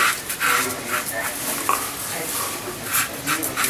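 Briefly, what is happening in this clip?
Razor strokes scraping through lathered beard stubble.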